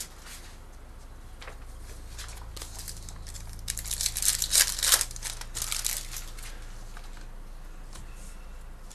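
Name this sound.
foil wrapper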